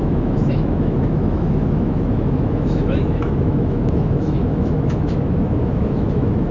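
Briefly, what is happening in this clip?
Steady low rumble of an airliner cabin, from the engines and air system, with a few faint short clicks and sounds over it.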